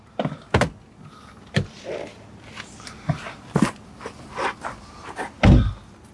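Someone getting out of a car: scattered clicks and knocks and a few footsteps, then the car door shutting with a heavy thud near the end.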